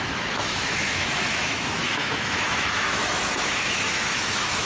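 A steady hiss with about three faint clicks, a screwdriver and small screws knocking against the projector's casing as its bottom cover is worked on.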